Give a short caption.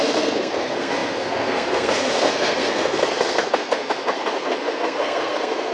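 Intermodal freight train's double-stack container cars and trailer-carrying flatcars rolling past, steel wheels clicking over rail joints amid a steady rolling rattle that swells and eases as the cars go by.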